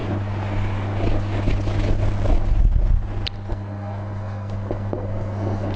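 Marker pen writing on a whiteboard, with scratchy rubbing and rustling close to the microphone, over a steady low electrical hum.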